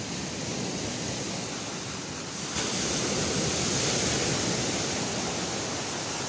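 Sea surf breaking and washing onto the shore, with wind buffeting the microphone; the wash swells louder about three seconds in as a wave breaks.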